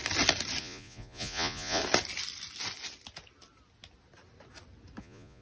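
Clear plastic shrink wrap being torn and peeled off a photobook album, crinkling and crackling for about three and a half seconds before going quiet.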